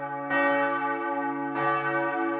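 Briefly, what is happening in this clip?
Swinging church bells of the Freudenstadt Stadtkirche ringing together, several bells from its seven-bell peal.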